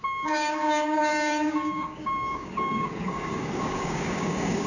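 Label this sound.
train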